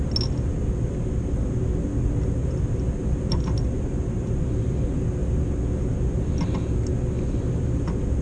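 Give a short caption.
Steady low hum of a fan or room ventilation. A few faint, light clicks of a glass pipette against glass test tubes come at intervals as Kovac's reagent is dropped in.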